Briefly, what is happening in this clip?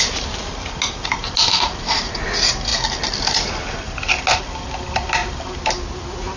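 Irregular light clicks, taps and scrapes of a metal pick and gloved hands on a plastic oil filter housing cap, working the old O-ring gasket off it.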